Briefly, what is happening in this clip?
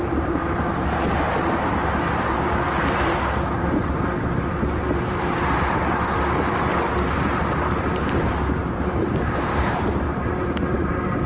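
Steady, loud road-traffic noise from cars and trucks passing close by on the bridge roadway, with repeated brief swells as individual vehicles go past.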